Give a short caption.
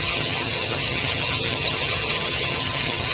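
Industrial horizontal band saw running a 50 mm wide, 0.9 mm thick steel blade through a large solid steel round bar. The cut gives a steady, even hiss over a constant low hum from the machine.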